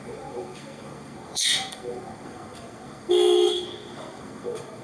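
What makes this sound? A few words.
lovebird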